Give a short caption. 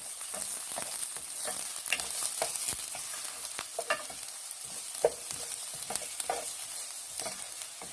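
Chopped garlic sizzling in hot oil in a pot while a wooden spatula stirs it, with many sharp taps and scrapes of the spatula against the pot.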